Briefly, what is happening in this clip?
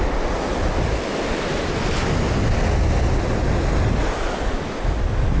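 Ocean surf washing over the shallows, with wind buffeting the microphone in a heavy low rumble.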